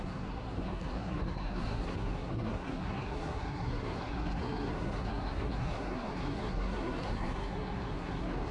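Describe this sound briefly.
Volvo B10M bus heard from the passenger cabin while driving: the Volvo THD102KF diesel engine's steady low rumble under a high whine from the Voith DIWA automatic gearbox.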